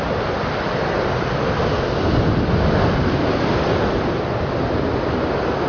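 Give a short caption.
Ocean surf breaking and washing over a lava rock shoreline in a continuous rush that swells and eases, with wind buffeting the microphone.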